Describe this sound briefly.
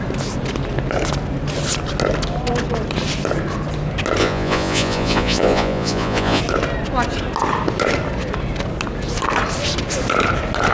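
Pickleball rally.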